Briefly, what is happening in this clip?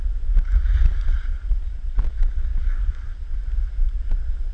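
Wind buffeting the camera's microphone during a downhill slide on snow: a steady, heavy low rumble, with swishes of skis or snowblades scraping over the snow and a few sharp clicks.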